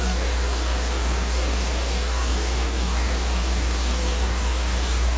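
Steady hiss with a low hum underneath: the background noise of the microphone and recording chain, with no other sound standing out.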